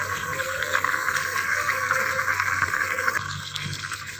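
Chili sauce bubbling and simmering steadily in a wok on a gas stove as it cooks down, easing off a little after about three seconds.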